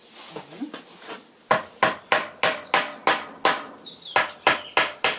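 Wooden mallet tapping wooden dowels down into their holes in a board. After a short pause it strikes about three times a second, a dozen sharp knocks with a brief break in the middle.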